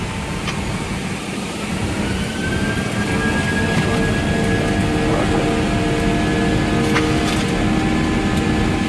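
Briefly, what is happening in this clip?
Airbus airliner's jet engines spooling up to takeoff power, heard inside the cockpit: a heavy low rumble.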